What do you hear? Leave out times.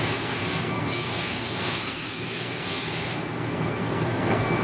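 Mori Seiki NH5000 horizontal machining center running.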